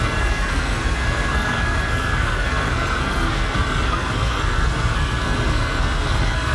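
Helicopter running, heard from inside the cabin: a loud steady noise with a deep rumble and a thin, steady high whine over it.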